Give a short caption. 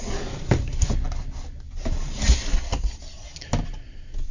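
Cardboard retail box being opened by hand: the lid scraping and rustling as it is worked off, with several knocks against the desk.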